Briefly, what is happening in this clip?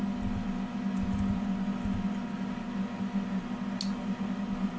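K40 CO2 laser cutter switched on but not yet cutting: a steady mechanical hum with a low drone and several steady higher tones, and a few faint short clicks.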